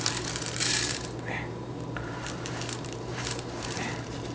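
Cat litter granules rustling and trickling through hands in rubber-coated work gloves and pattering back into a glass bowl, with a louder pour about a second in and a few small ticks of grains.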